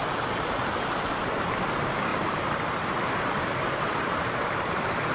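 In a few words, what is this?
floodwater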